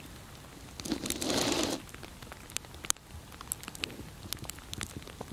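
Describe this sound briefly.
Footsteps crunching and rustling through dry leaves and brush.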